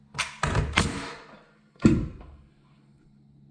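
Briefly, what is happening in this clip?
Framing nailer driving nails to sister new lumber onto a 2x6 ceiling joist: sharp thunking shots in about six bursts, often several in quick succession.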